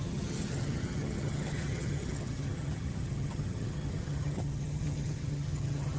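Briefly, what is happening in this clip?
Street traffic at close range: motorcycle and car engines running steadily, with no break in the noise.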